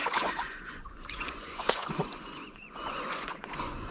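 Light sloshing and splashing of water with scattered small knocks and clicks, irregular rather than rhythmic, while a freshly shot fish is brought in.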